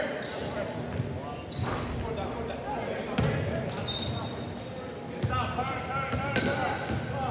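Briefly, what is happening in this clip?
Basketball game play in a gymnasium: a ball bouncing on the hardwood floor in repeated short thuds, under indistinct shouts and chatter from players and onlookers, echoing in the large hall.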